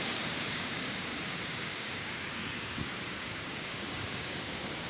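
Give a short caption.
Ocean surf breaking on a sandy beach.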